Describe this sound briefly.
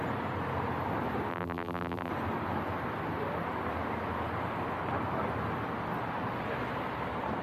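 Engine of a vintage open-top double-decker bus running steadily as the bus drives slowly past, with a low hum under it.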